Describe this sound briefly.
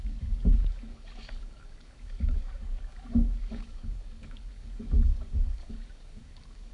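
Kayak being paddled.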